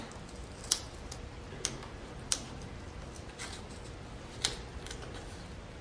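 Copper foil tape being peeled up off a paper card by hand. The foil and card stock give a handful of short, sharp crackles and ticks, about one a second.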